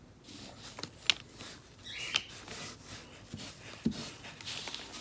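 A rag being worked in a can of wood stain and then wiped onto a bare wooden frame: faint handling noise with a sharp click a little over a second in and a low knock about four seconds in, then rubbing strokes near the end.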